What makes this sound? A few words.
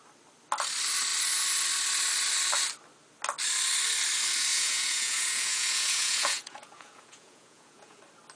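RC excavator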